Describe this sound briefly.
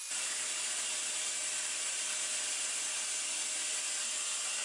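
Hegner scroll saw running steadily, its Olson blade cutting fretwork in birch plywood.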